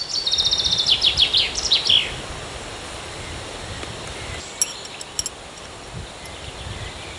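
A songbird sings one phrase of rapid high notes that fall in pitch, over a steady outdoor woodland background. A few short clicks come about four and a half seconds in.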